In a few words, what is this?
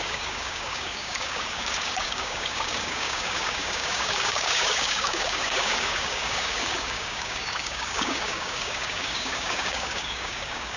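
water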